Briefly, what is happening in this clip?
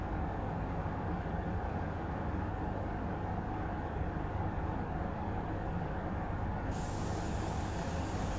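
Spray-booth ventilation fans running with a steady loud drone.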